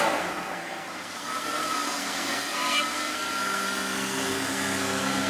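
Race car engine running, with a faint whine rising slowly in pitch; a low steady hum builds up in the second half.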